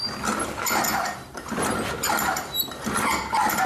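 Traditional fibreglass-laminated bow being drawn and let down several times in a row to exercise the limbs before its draw weight is checked: a repeating series of rustling strokes with short squeaks.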